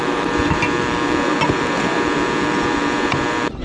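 A steady electrical buzzing hum with many overtones, broken by a few sharp clicks, the last and loudest near the end; the hum cuts off suddenly just before the end.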